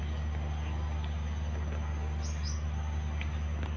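Outdoor ambience: a steady low hum, a thin steady high insect tone, and a bird's quick double chirp about halfway through.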